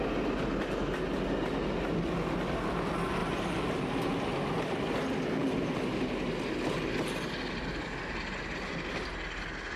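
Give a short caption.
Passenger train of coaches passing close by, its wheels clicking over the rail joints.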